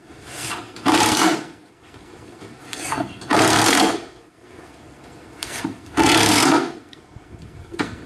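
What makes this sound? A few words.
cordless drill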